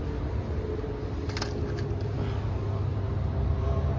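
A steady low rumble of outdoor background noise, with a brief cluster of clicks about one and a half seconds in.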